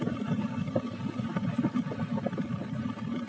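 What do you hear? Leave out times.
Motorcycle engine running steadily while riding along a road, with road and wind noise underneath.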